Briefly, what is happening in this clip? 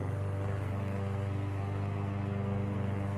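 A freshly rebuilt single-cylinder Briggs & Stratton engine on a push lawn mower runs steadily while mowing grass.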